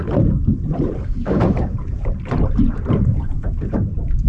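Water lapping and slapping against the hull of a small anchored boat, in irregular splashes and knocks over a low rumble.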